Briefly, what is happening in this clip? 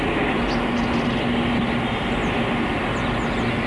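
Class 66 diesel locomotive's two-stroke V12 engine running with a steady low drone as it hauls a freight train of hopper wagons, heard from a distance. Birds chirp briefly throughout.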